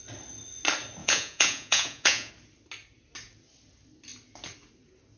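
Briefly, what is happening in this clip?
Sharp clicks and knocks of hands and tools working on the plastic back cover of an LED TV as it is being opened. A brief high ringing, like a small metal part, comes just before a quick run of about five clicks, followed later by a few scattered clicks and one louder knock.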